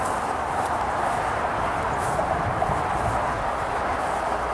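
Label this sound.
footsteps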